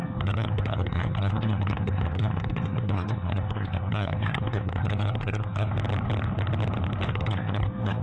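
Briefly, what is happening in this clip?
Loud, steady rumbling noise picked up by a handlebar-mounted action camera while a mountain bike rides a dirt trail: the bike's vibration and rattle over the rough ground, and wind on the microphone.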